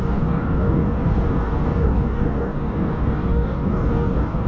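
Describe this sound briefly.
Steady low rumble of a moving vehicle, heard from inside, with a faint constant hum above it.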